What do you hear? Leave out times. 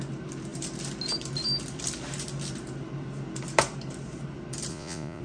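Knife and fork clicking and scraping against a foil-lined pan while cutting apart cooked pork spare ribs.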